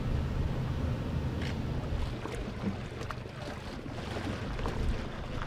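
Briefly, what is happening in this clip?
Outdoor flood-scene ambience with a low wind rumble.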